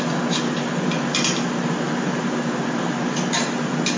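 Several faint clicks and taps of hands handling a 3D-printed plastic wood-burner mount and its cord as it is fitted to a CNC router clamp, over a steady low hum.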